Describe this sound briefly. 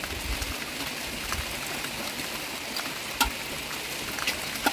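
Steady rain falling on garden foliage: an even hiss with scattered sharp ticks of single drops striking close by.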